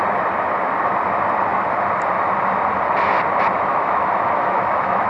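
Steady airflow and engine noise inside a KC-135 Stratotanker's boom operator compartment in flight, heard as an even hiss with a low hum beneath it.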